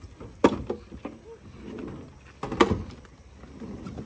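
Firewood logs thrown down onto a pile of logs, with two loud wooden knocks about two seconds apart and lighter clatter between.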